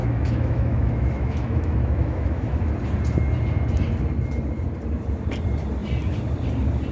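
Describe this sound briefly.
Steady low rumble of street traffic, with a few faint ticks.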